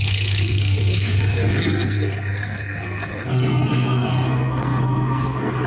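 Diesel engines of a farm tractor and a backhoe loader running, a steady low hum; about three and a half seconds in the pitch steps up and the sound grows louder and fuller.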